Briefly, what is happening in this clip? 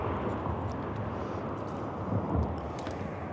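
Steady outdoor background noise.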